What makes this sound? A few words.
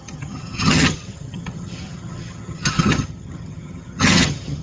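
impact wrench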